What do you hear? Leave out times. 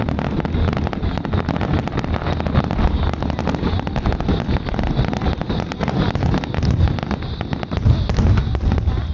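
Aerial fireworks display with many shells bursting at once.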